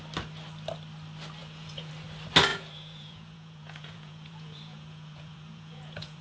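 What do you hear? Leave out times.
Bare hands squishing and rubbing a pepper seasoning paste into food in a plastic tub: scattered wet clicks and taps.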